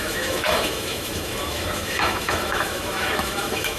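Kitchenware being handled: one sharp knock a little over half a second in, then several lighter clicks and taps in the second half.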